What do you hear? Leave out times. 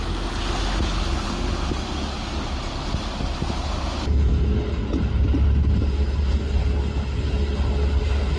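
Wind buffeting the microphone over a steady low rumble, with cars driving through shallow floodwater and onto the ferry's loading ramp.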